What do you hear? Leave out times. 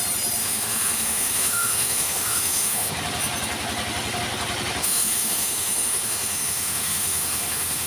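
Vertical band sawmill cutting a log into planks.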